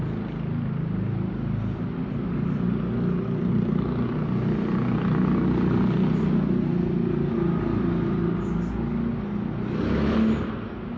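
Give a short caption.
Steady rumble of city road traffic.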